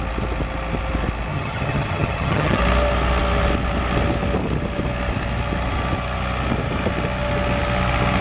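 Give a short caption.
David Brown 990 Selectamatic tractor's four-cylinder diesel engine running steadily under load while ploughing. It grows louder as the tractor comes close.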